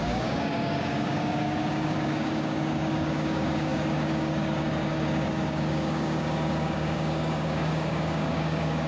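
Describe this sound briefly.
Diesel dump truck loaded with rock.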